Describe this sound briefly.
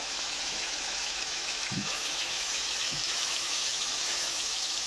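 Cubed beef and chopped garlic sizzling in hot oil in a frying pan, a steady frying hiss.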